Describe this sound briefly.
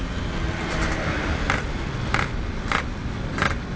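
Yamaha RX-King two-stroke single-cylinder engine ridden hard through a stock-style aftermarket exhaust.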